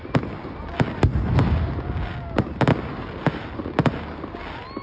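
Fireworks show: about ten sharp, loud bangs of bursting aerial shells over a steady low rumble of further bursts. The bangs stop about two-thirds of the way through, leaving the rumble fading.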